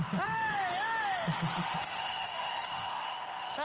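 Large audience cheering and screaming, with loud shouted whoops in the first second or so and a shrill held note rising out of the din in the second half; a man starts speaking just before the end.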